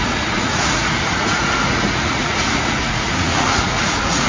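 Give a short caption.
Battery-powered blower fan of an inflatable costume running steadily, with a few faint rustles of the inflated fabric as the wearer moves.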